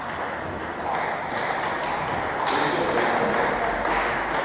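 Table tennis serve and rally: the ball clicking sharply off the paddles and the table, about one hit every half second from a second or so in, in a large gymnasium.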